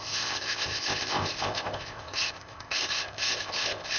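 Rusty exhaust clamp hardware scraping and grating in repeated strokes as a loosened clamp nut is worked off by hand.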